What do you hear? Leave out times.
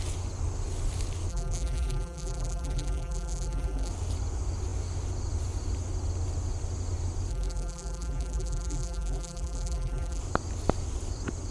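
Insects trilling steadily: a continuous high buzz with a faster pulsing trill beneath it. Under them runs a low rumble, and a few faint clicks come through now and then.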